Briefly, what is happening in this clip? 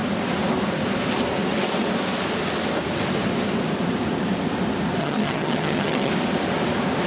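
Ocean surf breaking, a continuous rush of white water.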